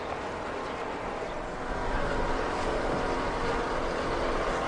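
Motorboat engine running steadily on the river, growing louder about one and a half seconds in.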